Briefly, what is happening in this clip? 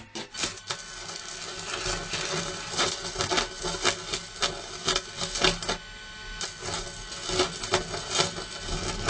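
Arc welder running with a length of rebar clamped in the electrode holder in place of a welding rod.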